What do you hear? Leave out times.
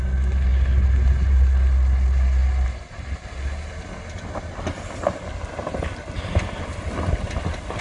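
Chevrolet Celta hatchback driving slowly down a rutted dirt track.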